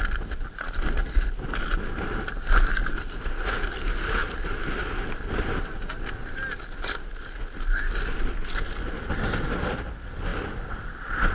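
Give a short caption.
Strong wind buffeting the microphone in uneven gusts, with a constant low rumble, over the crunch of footsteps on packed snow.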